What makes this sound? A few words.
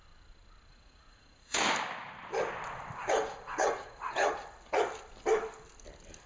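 pistol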